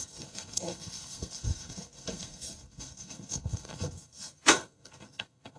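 Soft rustling and shuffling of a phone being carried and handled by someone creeping up quietly, with one sharp hit about four and a half seconds in.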